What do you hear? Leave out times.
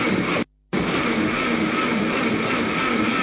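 Electric countertop blender running steadily, puréeing cooked tomatoes and onions into a smooth sauce.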